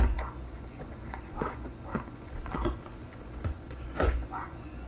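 Cardboard toy box being handled and worked open by hand: a string of small scattered clicks and taps, with one sharper knock just after four seconds in.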